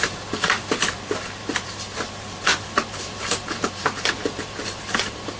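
Roberts R200 transistor radio at full volume giving only faint, scattered clicks and crackles as its tuning knob is turned, one louder click about two and a half seconds in, over a faint steady hum. The set is barely working, a fault the owner suspects lies in its AF117 transistors.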